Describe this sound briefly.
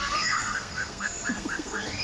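Rainforest birds calling.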